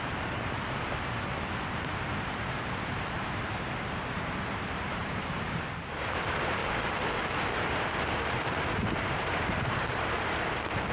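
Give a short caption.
Steady rain falling on a flooded road.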